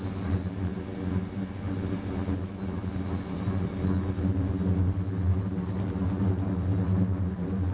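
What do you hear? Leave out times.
Ultrasonic cleaning tank running with its water churning: a steady, unbroken hum made of several even low tones, under a constant high hiss from the agitated water.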